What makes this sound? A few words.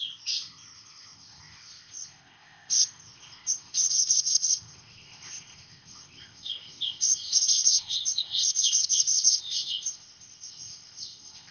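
sunbird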